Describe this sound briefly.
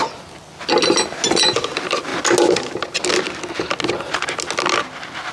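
Irregular knocks, clicks and light metallic clinks from handling a Vevor portable steel-cutting bandsaw on a workbench as its head is gripped and moved.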